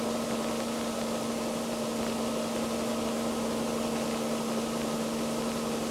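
A steady mechanical hum over a bed of hiss, even throughout with no rise, fall or beat.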